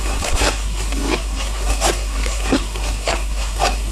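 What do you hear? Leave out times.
Close-up crunching and chewing of soft freezer frost: irregular crisp crackles as frost chunks are bitten and chewed.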